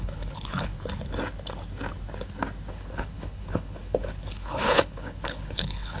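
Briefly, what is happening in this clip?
Close-up chewing of chalk: a steady run of small crunches and crackles in the mouth.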